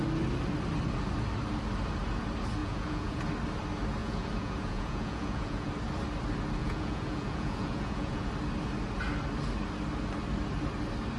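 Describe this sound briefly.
Steady mechanical rumble and hum of a bakery's rotating deck oven running.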